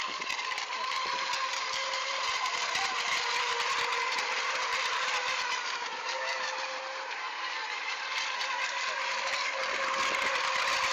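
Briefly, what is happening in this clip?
FSR-E class electric radio-controlled racing boats running at speed, with a steady high motor whine over a hiss of noise.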